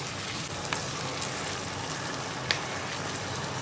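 Chicken pieces sizzling steadily in hot oil in a non-stick karahi while being stirred with a wooden spatula, with a few sharp clicks from the spatula or spattering oil. The sizzle fades out at the very end.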